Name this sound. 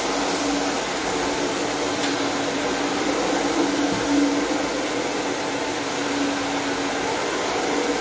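carpet agitator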